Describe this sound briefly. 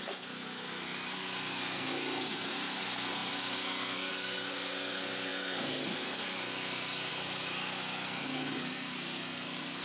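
Trenchless pipe-bursting equipment running.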